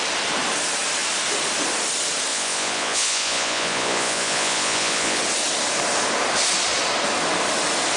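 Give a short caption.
A 6 L PET bottle filling line running.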